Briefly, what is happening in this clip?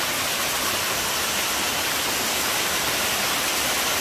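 Rocky mountain stream rushing over boulders, a steady even rush that grows slightly louder.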